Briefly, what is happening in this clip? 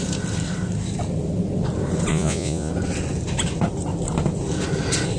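Guinea pigs moving about their cage.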